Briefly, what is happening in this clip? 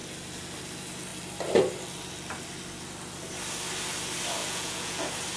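Chopped tomatoes and onions frying in oil in a nonstick pan.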